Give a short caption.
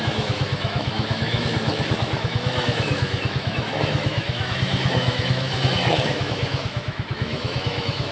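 Small engine idling close by: a steady, rapid putter, with onlookers' voices faintly in the background.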